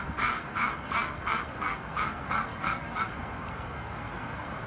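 Female mallard giving a rapid run of loud quacks, about three a second, that grow softer and stop about three seconds in.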